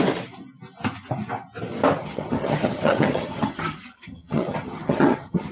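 Cardboard shipping boxes being handled and pulled apart: a run of rustles, scrapes and knocks, the loudest about two and five seconds in.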